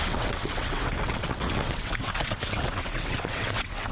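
Earthquake-triggered rockfall on a scree slope: a dense, continuous clatter of many stones knocking and tumbling, with a heavy low rumble of wind buffeting the microphone.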